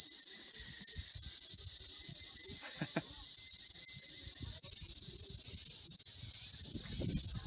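Steady, high-pitched shrill of a chorus of insects in tropical trees, unbroken and even in level.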